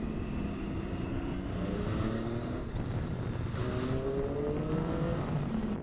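Motorcycle engine accelerating, its pitch climbing twice as it pulls up through the gears with a drop at the shift between, over steady wind rush on the microphone.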